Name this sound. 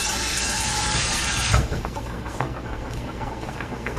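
water tap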